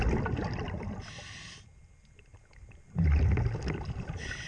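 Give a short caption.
Diver breathing underwater through a regulator.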